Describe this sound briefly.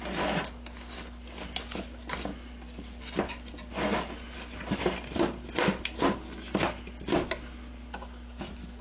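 Irregular metallic clicks, clinks and knocks as a Black & Decker router's metal base and motor housing are handled and turned.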